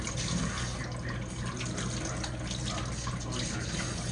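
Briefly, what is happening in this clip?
Tap water spraying from a hose sprayer onto hair and splashing into a stainless-steel kitchen sink, a steady running-water hiss with irregular splashes, as hair dye is rinsed out until the water runs clear.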